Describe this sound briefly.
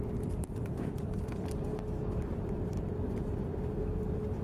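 Loud, steady rumble in the cabin of an Airbus A330-200 rolling out on the runway just after landing.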